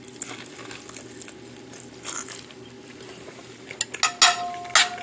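A metal spoon clinking against a ceramic sauce bowl: a few sharp clinks about three and a half seconds in, the last one about half a second later, each leaving a short ringing tone. Before them, only faint handling sounds at the table.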